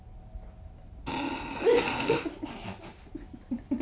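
A man breaking into laughter: a sudden breathy burst about a second in, then short broken chuckling breaths.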